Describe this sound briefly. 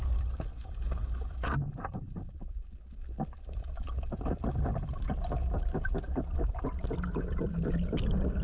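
Underwater water noise picked up by a diver's camera: a steady low rumble with gurgling.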